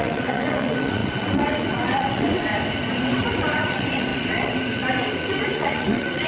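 Electric locomotive IR23001 and its coaches rolling slowly along a station platform, with a steady hum and a few brief knocks. Crowd voices chatter throughout.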